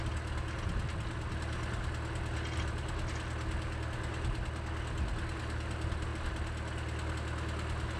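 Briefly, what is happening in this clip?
John Deere 310SE backhoe's diesel engine idling steadily, an even low hum with no revving.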